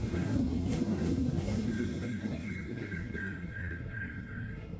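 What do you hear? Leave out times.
Tail end of a long, fast intermodal freight train of double-stacked container well cars rolling past.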